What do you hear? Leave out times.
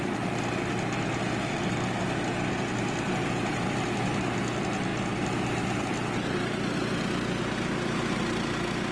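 Woodland Mills portable bandsaw sawmill with its 9.5-horsepower engine running steadily under load while the band blade cuts lengthwise through a log, the head pushed slowly along.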